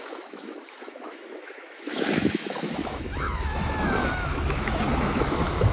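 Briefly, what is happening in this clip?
Small waves lapping and washing onto a sandy shore of a calm sea.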